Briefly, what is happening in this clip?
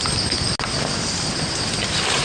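Night insects, crickets or similar, keep up a steady high-pitched chorus. A few sharp crackles and clicks from a small wood campfire are scattered through it.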